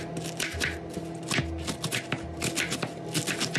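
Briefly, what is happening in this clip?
Knife chopping through a head of cabbage onto a wooden cutting board.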